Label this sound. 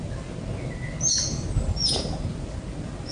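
bird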